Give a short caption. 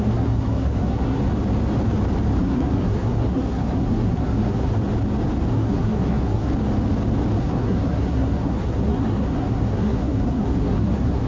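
Steady drone of a Sling light aircraft's piston engine and propeller in flight, heard inside the cockpit.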